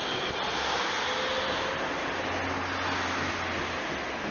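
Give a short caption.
Bombardier Flexity low-floor trams passing close on the track: a steady rolling rumble of wheels on rails.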